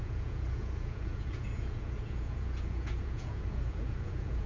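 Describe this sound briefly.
Steady low rumble of an Amtrak Northeast Regional passenger train running at speed, heard from inside the coach.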